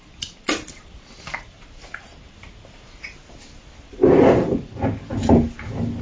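Light clicks and knocks of kitchen things being handled on a wooden worktop, with a louder clatter about four seconds in and a sharp knock soon after.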